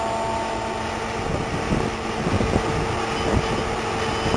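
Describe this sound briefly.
Claas Lexion combine harvester running steadily under load while cutting and threshing sunflowers, its engine and machinery giving a constant noise with a steady hum.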